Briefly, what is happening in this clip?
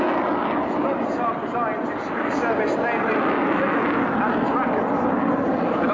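Saab JAS 39C Gripen's single Volvo RM12 turbofan at full power, taking off and climbing away.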